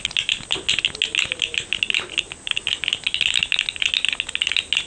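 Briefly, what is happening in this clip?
Rainbow segmented plastic fidget toy wiggled close to a microphone.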